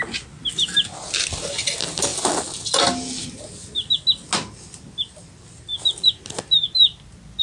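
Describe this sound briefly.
Chick peeping in quick runs of two or three short falling notes, with hens clucking softly.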